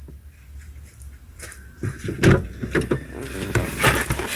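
Handling noises: a run of knocks, clicks and rustling as tools and parts are picked up and moved, with one sharp knock about two seconds in, over a low steady hum.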